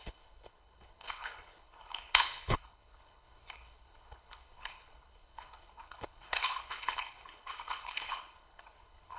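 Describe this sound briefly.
Hands handling a plastic toy car while batteries are pressed into its battery compartment: scattered plastic clicks, taps and scrapes in separate bursts.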